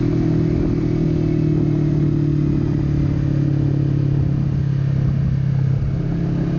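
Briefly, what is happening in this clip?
Yamaha MT-03's 321cc twin-cylinder engine running steadily under way, its pitch sagging and rising a little now and again with the throttle, over a low rush of wind noise.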